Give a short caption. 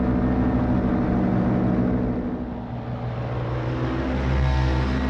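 Paramotor engine and propeller running steadily.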